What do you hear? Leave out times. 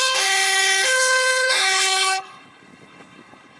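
Dutch fire-service hazmat advisor van's two-tone siren on an urgent run, alternating steadily between a low and a high note.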